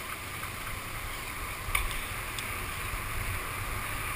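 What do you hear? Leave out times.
Wind and road noise on the microphone of a camera riding on a moving bike.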